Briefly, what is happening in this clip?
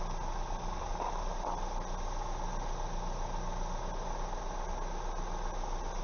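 A vehicle engine idling steadily, a low even hum under a constant hiss.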